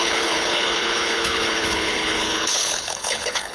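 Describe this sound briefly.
Lego Technic app-controlled rally car driving over rough concrete, its electric motors and plastic gear train whirring steadily.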